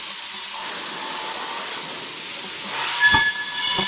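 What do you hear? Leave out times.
Compressed air rushing out of a car tyre's valve as a tyre pumped to 7.5 bar is let down: a few small clicks at the valve.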